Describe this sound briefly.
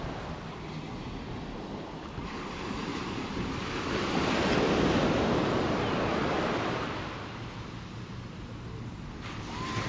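Small waves breaking and washing up a sandy beach.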